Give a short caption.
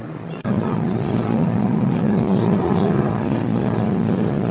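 Racing powerboat engines running at speed, a steady drone.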